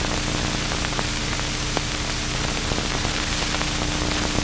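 Steady hiss with scattered faint crackles and clicks and a low steady hum underneath: the background noise of an old film soundtrack between narration lines.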